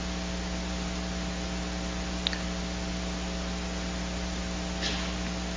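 Steady electrical mains hum with a haze of hiss, with one faint click about halfway through and a brief soft rustle near the end.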